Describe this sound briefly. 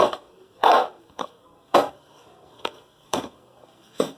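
Bowls and dishes knocking and clattering as they are handled during food preparation: a run of sharp separate knocks.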